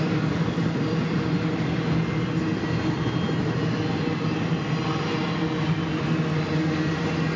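Intermodal freight cars loaded with trailers and containers rolling past at speed: a steady rumble and clatter of steel wheels on the rail, with a steady hum under it.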